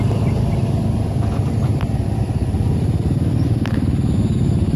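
An engine running steadily, its sound heavy in the low end, with three sharp clicks spread across it.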